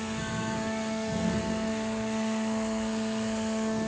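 C purlin roll forming machine running: a steady mechanical drone with a constant hum from its drive.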